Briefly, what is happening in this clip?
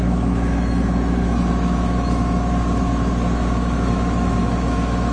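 Yanmar compact tractor's diesel engine running at a steady speed while driving, a loud, even sound with no change in pitch.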